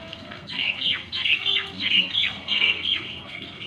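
A bird calling: a quick run of about eight sharp, falling calls, roughly three a second, starting just under a second in and dying away near the end.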